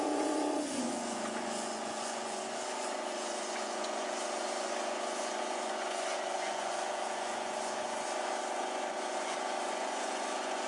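Large articulated tractor's diesel engine running hard under load while pulling a wide multi-furrow plough; its engine speed drops about half a second in, then holds steady.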